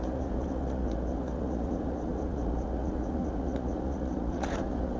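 Steady dining-room background noise, with small crinkles as a plastic condiment packet is torn open and squeezed, and a short sharp rustle about four and a half seconds in.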